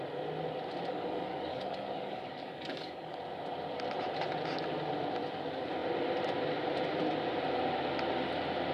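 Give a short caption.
Bus engine and road noise heard from inside the passenger cabin, with a steady whine.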